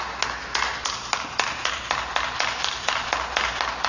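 One person clapping slowly and steadily, about four claps a second.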